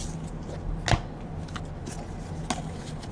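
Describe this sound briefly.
A few isolated clicks of cards being handled.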